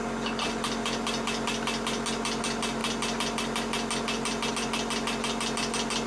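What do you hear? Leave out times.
Märklin toy donkey engine running on compressed air, giving rapid, even exhaust beats over a steady hum.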